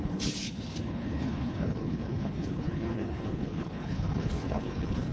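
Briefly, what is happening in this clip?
Covered hopper cars of a freight train being shoved slowly past, steel wheels rolling and clattering on the rails, with heavy wind noise on the microphone.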